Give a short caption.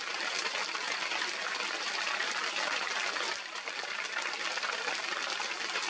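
Steady rain falling, an even, unbroken hiss.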